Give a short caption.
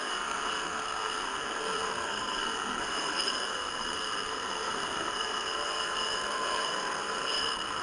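Hair dryer running steadily: an even blowing rush with a thin, steady whine above it.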